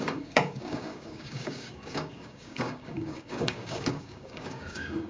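Irregular clicks and knocks of hands handling a tractor's RPM-meter cable and wiring.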